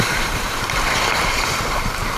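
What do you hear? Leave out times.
Small waves washing in and out on a sandy shore.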